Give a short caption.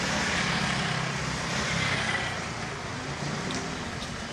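Road traffic driving past close by: the engines and tyres of passing vehicles.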